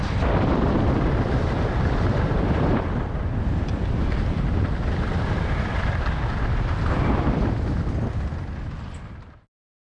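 Wind buffeting the camera microphone over the hiss of skis running on firm groomed snow during a descent. The noise fades about seven and a half seconds in and cuts off abruptly a little later.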